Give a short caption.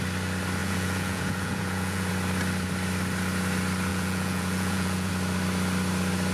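Heavy diesel engine of road-building machinery running steadily under load.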